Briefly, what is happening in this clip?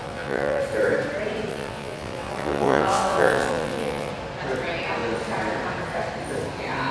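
Indistinct talking in a large tiled lobby, with footsteps and a dog's claws clicking on the tile floor as a dog walks on a leash.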